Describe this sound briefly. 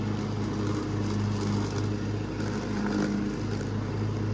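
Cub Cadet riding lawn mower's engine running steadily at a constant speed while mowing grass.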